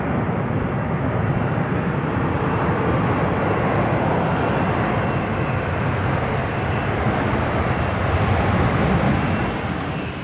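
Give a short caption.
Jet noise from F-35B Lightning II fighters. It builds to a very loud stretch with a falling pitch.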